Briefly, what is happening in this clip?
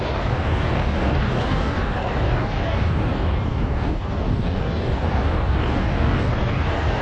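Dual-sport motorcycle riding steadily along a gravel road: an even engine drone mixed with wind rush on the microphone and tyre noise from the gravel.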